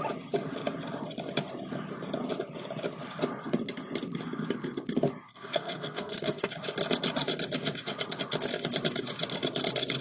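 Screws of a cast-iron Marples Ridgway corner clamp being wound through their threads by hand: faint scraping and handling, one sharp knock a little after five seconds, then a fast, even run of small clicks.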